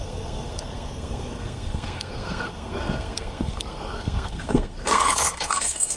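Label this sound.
keys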